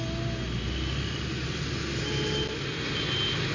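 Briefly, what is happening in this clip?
Claas Jaguar self-propelled forage harvester chopping maize, running alongside a tractor pulling a silage trailer.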